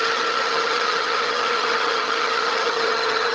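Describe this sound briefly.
Metal lathe turning a gear blank down in diameter on an 80-thou cut.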